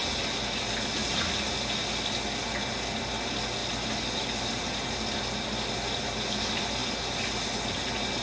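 Oat-and-flour-coated chicken pieces frying in hot oil in a pan, a steady sizzle, with a couple of faint clicks.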